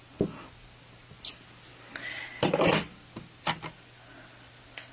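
Clear acrylic stamp block knocking and clacking on the table as rubber flower stamps are pressed onto paper and the block is handled and set down. There is a single thump about half a second in, a cluster of sharp clacks a little before the middle, then a few lighter clicks.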